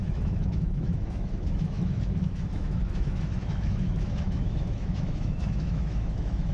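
A vehicle driving on a rough off-road mountain track: steady engine and road rumble, with frequent knocks and rattles from the uneven surface.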